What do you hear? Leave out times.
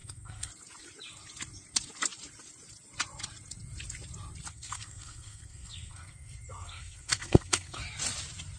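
Bare hands digging and scooping wet mud out of a hole, with scattered short squelches and sharp clicks.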